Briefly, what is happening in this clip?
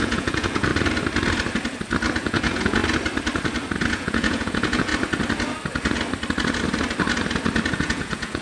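A 0.8-inch, 300-shot roman candle barrage firing in a fast, unbroken stream of sharp pops, like a machine gun.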